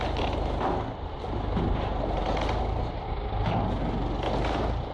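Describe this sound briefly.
Tractor engine running.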